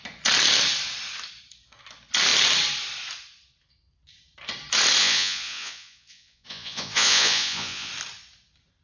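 Impact wrench zipping lug nuts off a wheel, four short runs about two seconds apart. Each one starts sharply and winds down over about a second.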